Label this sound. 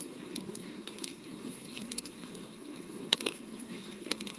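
paper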